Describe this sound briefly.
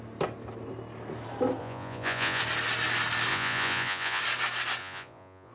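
Philips Airfryer XXL basket handled with a few knocks and clicks.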